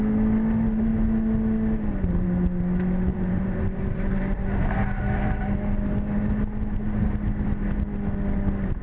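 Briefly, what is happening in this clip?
Renault Clio 197's 2.0-litre four-cylinder engine heard from inside the cabin, pulling hard on a track lap. Its pitch holds steady and dips briefly several times as the revs drop, over road and wind noise.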